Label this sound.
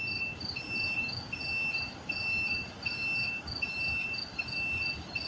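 cricket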